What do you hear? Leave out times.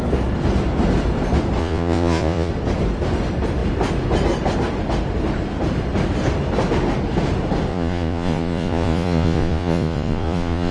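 Subway work train of ballast hopper cars and flatcars rolling past on elevated track, its steel wheels clacking over the rail joints in a steady run of clicks.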